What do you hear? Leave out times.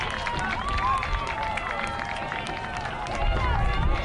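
Many overlapping voices shouting and cheering on an outdoor field after a goal, with scattered sharp clicks.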